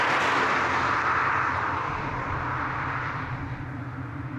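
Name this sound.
car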